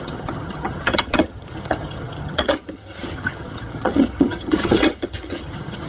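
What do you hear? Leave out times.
Light clicks and knocks from the steel hitch plate and plastic winch housing being handled.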